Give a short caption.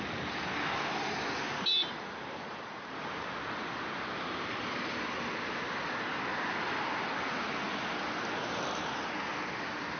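Steady road traffic on a multi-lane highway.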